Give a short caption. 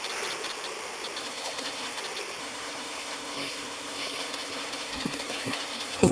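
Steady background hiss and low hum.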